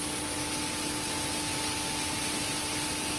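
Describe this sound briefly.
Wet shell transport fan in a palm oil mill running steadily: a loud industrial blower drone with a hiss of air and several steady tones.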